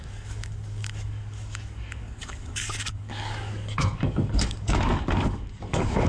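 Metal knocking and clanking at the rear bumper of a Kögel semi-trailer as a hinged steel lever and cable fitting are handled and fastened by hand, a cluster of heavy thumps from about three and a half seconds in, over a steady low hum.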